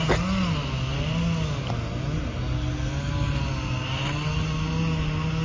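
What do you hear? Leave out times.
An engine running steadily, its pitch wandering up and down a little.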